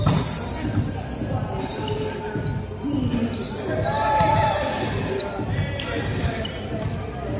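Indoor volleyball rally in an echoing gym: the ball is struck with sharp smacks, the loudest about two seconds in and another near six seconds, while shoes squeak on the hardwood floor and players call out.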